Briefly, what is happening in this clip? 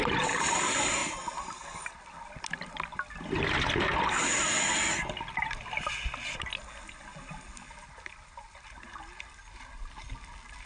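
Scuba diver's regulator underwater.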